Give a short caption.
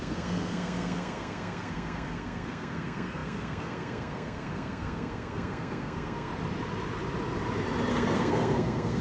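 Bombardier Eurotram low-floor tram approaching and passing close by, its wheels rumbling and clicking on the rails with a steady high whine.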